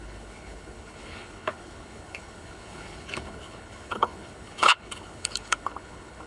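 Light clicks and taps from handling test leads and probe tips on a small circuit board, scattered at first, then a louder clatter about five seconds in and a quick run of clicks after it.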